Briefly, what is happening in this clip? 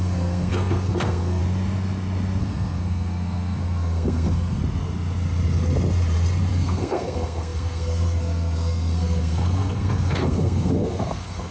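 Komatsu PC210 excavator's six-cylinder diesel engine running with a steady low drone.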